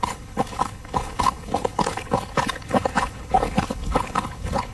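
A horse's hooves clip-clopping at a walk, a string of sharp, uneven steps, with a person's footsteps walking alongside.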